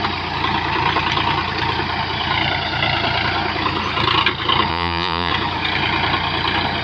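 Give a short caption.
Sonalika tractor's diesel engine running steadily under load as it drives an Amar rotavator tilling soil.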